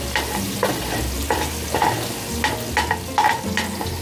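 Metal spoon stirring meat and minced garlic in a stainless steel pot, scraping and clinking against the pot in an irregular run of about two clinks a second. The food sizzles as it sautés.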